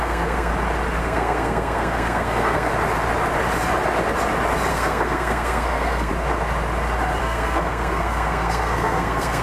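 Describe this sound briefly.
Odakyu 1000 series electric train heard from inside a passenger car while running: a steady rumble of wheels on rail with some clatter over rail joints, under a loud, constant air-conditioning drone. Faint thin whining tones come and go over the noise.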